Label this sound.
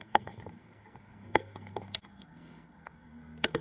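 toy figures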